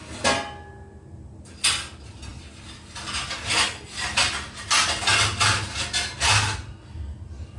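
Kitchen dishes and a lid clattering: a sharp metal clink with a short ring, a knock about one and a half seconds in, then a quick run of clinks and rattles for about three seconds as a lid is put on a dish.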